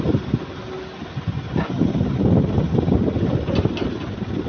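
Excavator's diesel engine running under load as it lifts and swings a bucket of soil, with a dense, steady rumble that grows a little louder about two seconds in. A few short knocks come through near the middle and the end.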